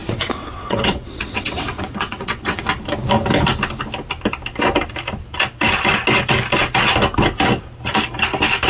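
Light, rapid metal clicks and clinks of a nut being turned by hand onto a bolt on a steel antenna mounting bracket, with the small hardware being handled against the bracket; the clicking is busiest from about six to eight seconds in.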